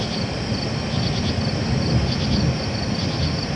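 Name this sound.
insects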